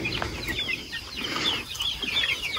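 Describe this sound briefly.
A flock of young laying-hen chicks peeping and clucking softly while they forage, many short high chirps overlapping.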